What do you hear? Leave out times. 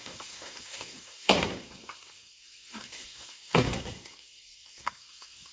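Footsteps walking through forest undergrowth, with leaves and ferns rustling and crackling at each step, and three much louder sharp knocks scattered through it. A faint steady high insect drone sits underneath.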